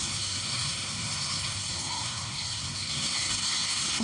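Pounded red onion and garlic frying in hot oil in a non-stick pan, a steady sizzle that grows a little louder about three seconds in.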